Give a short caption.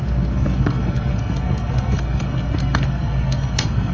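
Clear slime being poked with a straw and folded and pressed by hand, giving many small clicks and pops as trapped air breaks, over a steady low hum.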